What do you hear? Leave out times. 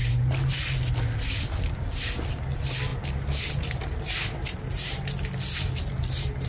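Straw broom sweeping a wet concrete floor.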